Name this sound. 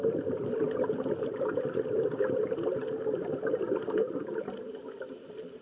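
water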